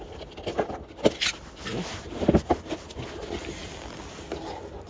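Cardboard shipping box being cut open and handled: several sharp knocks and scrapes on the cardboard in the first three seconds, then a softer rustling as the flaps are pulled open.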